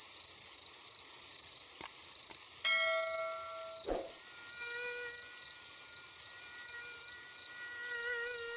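Crickets chirping in a steady, rapid, pulsing trill under a night scene. About two and a half seconds in, a couple of mouse clicks are followed by a bell-like ding lasting about a second. From about halfway, a faint, wavering, high mosquito wing whine comes in.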